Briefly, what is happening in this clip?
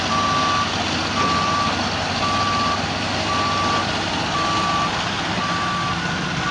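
Diesel farm tractors running steadily while muck spreading.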